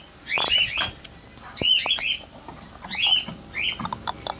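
Small bird chirping repeatedly: clusters of quick, high, arching chirps about once a second.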